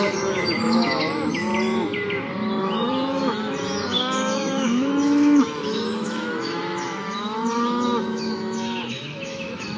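A herd of cattle mooing, many long calls overlapping one another without a break, over a constant layer of high chirping. The calls cut off near the end.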